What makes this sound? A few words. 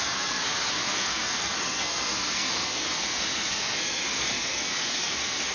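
waterfall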